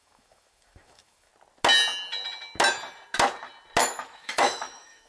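Five revolver shots, the first two about a second apart and the rest quicker, each followed by a short metallic ring of steel targets being hit.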